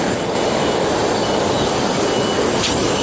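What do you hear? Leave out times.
An insect trilling in a thin, high, pulsing tone over a steady rushing background noise.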